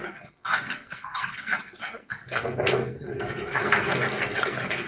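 Water poured in a thin stream from a plastic jug into a plastic basin, faintly splashing and trickling, the flow steadier from about two and a half seconds in.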